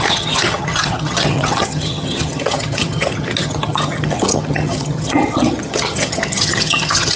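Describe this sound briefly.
A dog eating a raw-food meal of meat, fish and bone from a plate: wet chewing with many quick, crisp crunches.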